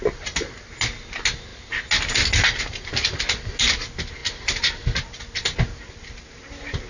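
A small poodle-mix dog's claws clicking and tapping irregularly on a hardwood floor as it pounces on and paws a plush toy, with a louder flurry of clicks about two seconds in.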